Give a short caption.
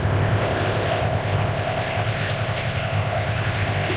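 Diesel-hauled Israel Railways double-deck passenger train passing close by, a loud, steady rumble of wheels on rail over a deep engine drone.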